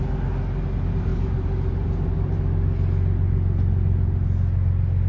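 A vehicle engine idling: a steady low rumble and hum that grows slightly louder near the end.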